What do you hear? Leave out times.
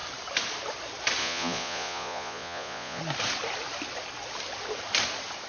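Stream water running steadily, with several short sharp cracks and rustles from leafy bamboo branches being pulled and snapped while a person wades.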